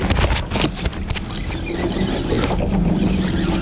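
Marine engine idling steadily under the fishing craft, with a few sharp knocks about half a second in.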